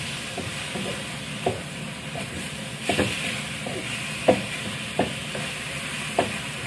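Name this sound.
frying pan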